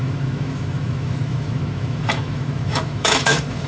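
Spoon knocking and scraping against the side of a stainless steel pot while stirring hot candy syrup: a few light clicks, then two sharp knocks a little after three seconds, the loudest of them. A steady low hum runs underneath.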